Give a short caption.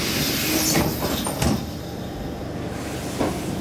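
Sliding doors of a Saltsjöbanan C10/C11 railcar closing.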